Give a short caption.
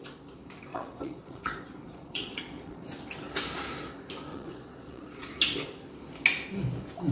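Mouth sounds of people eating fufu and egusi soup: irregular wet clicks, smacks and squishes of chewing, some sharper than others.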